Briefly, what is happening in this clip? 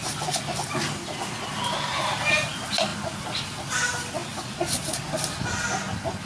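Chickens clucking on and off while a kitchen knife slices a red onion.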